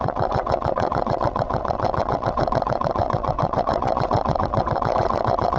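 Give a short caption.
Outrigger boat's engine running steadily under way, a rapid, even firing beat.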